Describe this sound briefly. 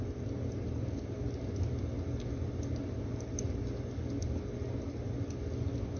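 Firewood logs burning in a metal stove, crackling with frequent small sharp pops over a steady low rumble.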